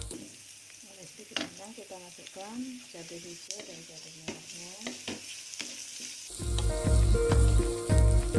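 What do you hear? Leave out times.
Sliced onion, galangal and chillies sizzling in a hot oiled wok while a wooden spatula stirs them, with scattered scrapes and clicks.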